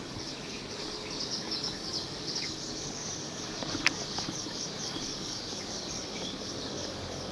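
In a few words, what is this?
birds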